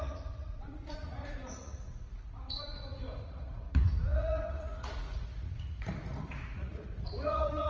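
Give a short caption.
Basketball game play in an echoing gym: a ball dribbling and bouncing on the court in irregular knocks, with players' shouts and brief high squeaks now and then.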